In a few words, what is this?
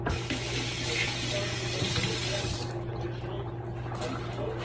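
water tap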